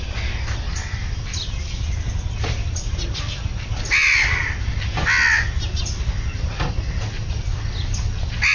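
A crow cawing three times: two calls about a second apart around four and five seconds in, and one more near the end, each short, loud and falling in pitch.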